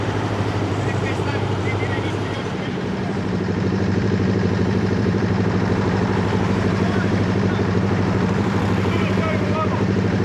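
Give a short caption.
Motorway traffic with heavy trucks and cars running, a steady engine hum throughout, and voices faintly in the background.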